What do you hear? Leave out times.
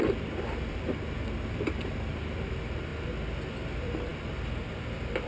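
Sharp clicks and knocks of parts and tools being handled while fitting a car's cold air intake.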